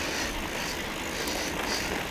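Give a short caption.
A 2017 Trek Remedy 7 mountain bike riding a dirt trail: wind rushing over the camera's microphone and the tyres rumbling.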